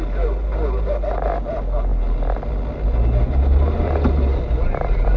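Car driving, heard from inside the cabin: a steady low engine and road rumble, with a voice talking over it.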